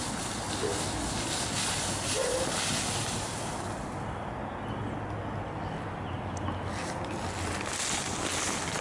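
Siberian husky digging a hole in loose dry dirt with its front paws: a rapid run of scratching and scraping with soil flung about, which stops about three and a half seconds in, followed by a few more scrapes near the end.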